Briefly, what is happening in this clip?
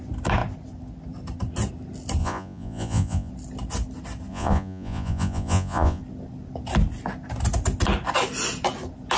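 Small kitchen knife slicing pieces off a peeled green mango over a wooden cutting board: irregular sharp clicks as the blade cuts through and slices drop onto the board.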